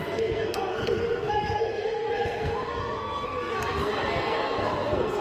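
A basketball bouncing on the court during play, with players and spectators shouting and calling out over it.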